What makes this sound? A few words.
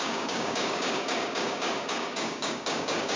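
hammer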